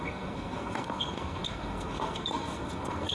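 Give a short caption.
Tennis balls being struck and bouncing: a series of sharp pops and thuds at uneven intervals.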